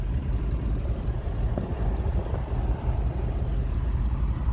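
Boeing Stearman biplane's radial engine running steadily at low power, warming up on preheated oil, heard from the cockpit.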